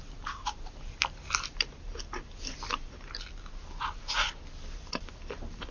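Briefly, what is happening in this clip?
A person eating close to the microphone.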